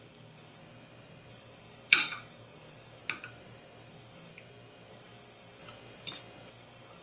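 A knife and fork clinking against a plate while cutting a cooked chicken breast: one sharp clink about two seconds in, and lighter clinks a second later and near the end.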